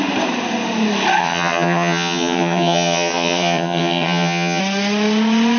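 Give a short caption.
Nissan 350Z rally car's V6 engine at full rally pace.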